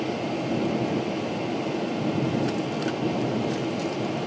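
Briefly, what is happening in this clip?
Steady airliner cabin noise in flight: the even rumble of the engines and rushing air.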